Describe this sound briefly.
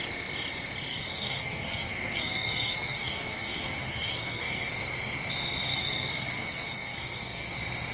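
Insect chorus.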